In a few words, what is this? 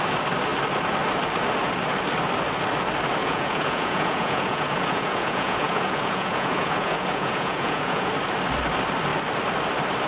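rain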